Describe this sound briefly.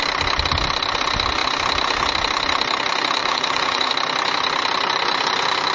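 Volvo D12 inline-six turbo diesel in a 2000 semi truck idling steadily while it warms up after a cold start.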